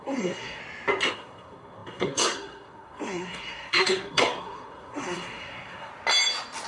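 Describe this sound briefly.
Steel L-shaped lug wrench clinking against the spare wheel's lug nuts as each nut is given its final tightening.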